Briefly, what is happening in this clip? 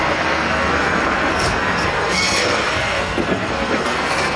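A Moka Railway diesel railcar (Moka 14 type) pulls in and brakes to a stop.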